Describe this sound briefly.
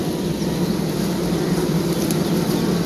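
Steady low hum of honeybees clustered at a hive entrance.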